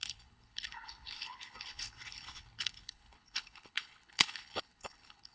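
Dry leaves rustling and crunching and small twigs cracking as fallen sticks are picked up from leaf-covered ground, with one sharp snap about three-quarters of the way through.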